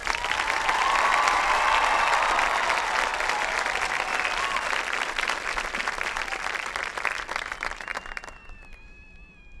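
Audience applauding and cheering for a marching band, loud at first and dying away about eight and a half seconds in. A thin, held high tone sounds near the end.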